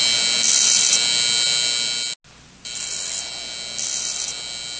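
Electrical hum and buzz of a neon sign, with a brighter buzzing surge about every two seconds. It cuts off suddenly about two seconds in, leaving a fainter steady hum.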